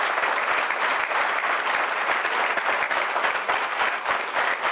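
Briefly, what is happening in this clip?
Audience applauding.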